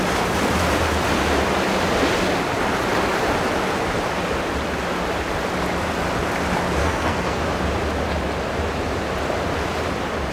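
Rough surf: waves breaking in a steady wash, with wind on the microphone, and a faint low drone of outboard motors underneath.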